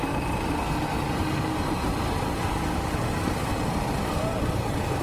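Small motorcycle engine running steadily while riding along a street, mixed with wind rushing over the camera's microphone.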